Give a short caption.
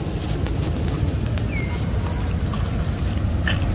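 Steady low rumble of wind on the microphone outdoors.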